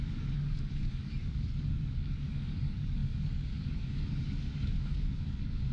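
Car on the move, heard from inside the cabin: a steady low rumble of engine and road noise.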